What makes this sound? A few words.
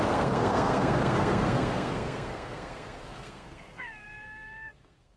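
sound effect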